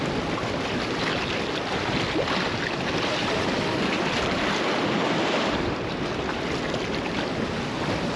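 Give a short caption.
Waves washing against the rocks of a breakwall, with wind buffeting the microphone.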